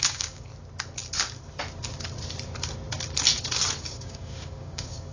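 Foil Pokémon booster pack wrapper torn open and crinkled by hand as the cards are pulled out. It makes an irregular run of sharp crackles, busiest about three to three and a half seconds in.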